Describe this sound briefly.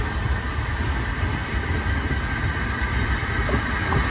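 Narrow-gauge double Fairlie steam locomotive and its coaches running into the station, growing louder as they approach.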